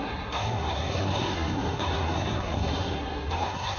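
Aristocrat Lightning Link slot machine's win count-up sound as the bonus total tallies up, over a steady background din.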